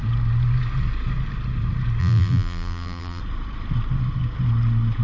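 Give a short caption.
Small boat's outboard motor running at trolling speed over steady water and wind noise.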